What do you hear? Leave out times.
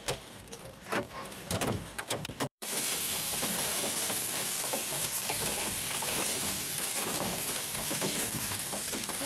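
Hailstones clattering on a car's body and windshield, in quick, irregular sharp knocks.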